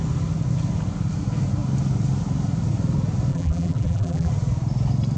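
A steady low engine hum that runs without a break.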